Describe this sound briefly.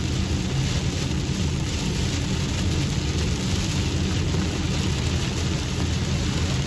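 A car driving through heavy rain, heard from inside the cabin: rain on the windshield and roof over the steady low rumble of engine and road.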